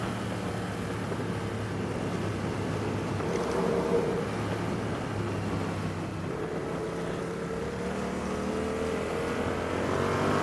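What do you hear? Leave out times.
Yamaha MT-07's 689 cc parallel-twin engine running on the road over a steady rush of wind.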